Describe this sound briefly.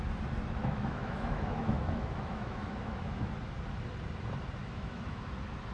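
2003 Mustang SVT Cobra's supercharged 4.6-litre DOHC V8 idling steadily while the car is checked for a noise when the clutch pedal is pressed.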